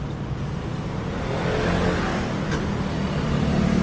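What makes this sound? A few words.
market ambience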